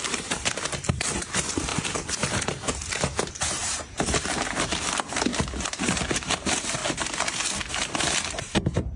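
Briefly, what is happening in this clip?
Plastic wrappers and snack packets crinkling and rustling as they are handled and packed into plastic storage bins, with many irregular clicks and taps, and a few short quiet gaps.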